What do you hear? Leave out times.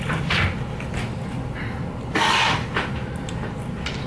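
A few short clatters and scrapes of wooden chopsticks working in a styrofoam takeaway box while picking up sushi.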